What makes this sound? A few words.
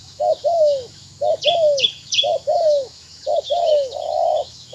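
dove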